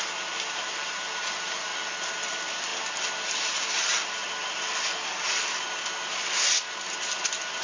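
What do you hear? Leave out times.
A KitchenAid stand mixer runs steadily, whipping egg whites toward stiff peaks. Over it, parchment paper rustles and crinkles in several short bursts as it is cut with scissors and pressed into a metal sheet pan.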